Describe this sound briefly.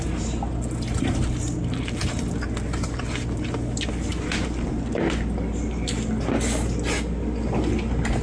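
A fork clicking and scraping in a plastic meal tray as it cuts into a plant-based burger patty, with some chewing. A few sharp clicks stand out.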